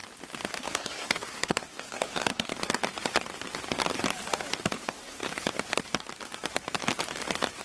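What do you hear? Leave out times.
Heavy rain falling steadily, a dense patter of drops striking close by.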